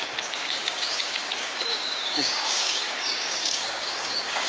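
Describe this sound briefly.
Forest ambience: small birds chirping in short high calls over a steady background hiss.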